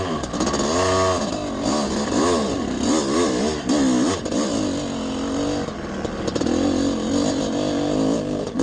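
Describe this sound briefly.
Dirt bike engine running under way on a singletrack trail, its revs rising and falling again and again with the throttle.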